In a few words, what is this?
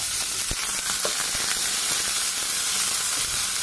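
frying vegetables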